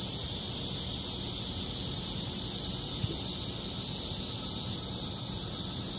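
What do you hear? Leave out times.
Cicadas buzzing in a steady, high-pitched chorus.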